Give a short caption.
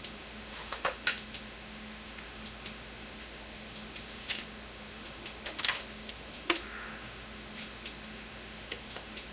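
Hands working on a fence energizer's plastic case and its parts on a workbench: scattered clicks, knocks and light clinks, irregularly spaced.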